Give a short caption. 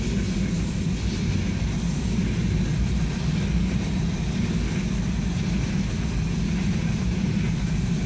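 Freight cars of a passing train rolling by at speed: the steady, loud noise of steel wheels running on the rails.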